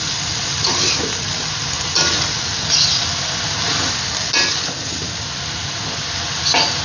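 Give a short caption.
Napa cabbage sizzling in a wok over a steady frying hiss.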